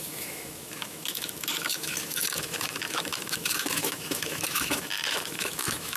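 Fingers and fingernails clicking and scratching on laptop plastic while prying the black wireless antenna wire out of its routing channel. A fast, irregular run of small clicks and rubs starts about a second in.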